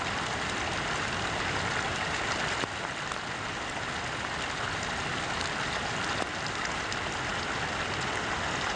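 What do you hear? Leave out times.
Floodwater rushing: a swollen, muddy creek running fast over rocks and around tree trunks, a loud, steady rushing of water.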